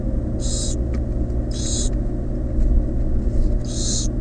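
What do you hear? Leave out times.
Barn owl hissing calls.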